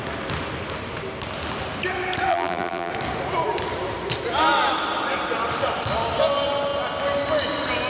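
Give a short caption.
Basketballs bouncing on a hardwood gym floor.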